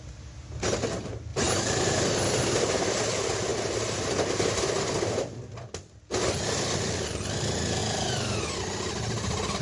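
Corded Hitachi drill running a hole saw through the trailer's outer wall, in two long runs with a short stop a little past halfway. The motor's pitch rises and falls as the saw bites.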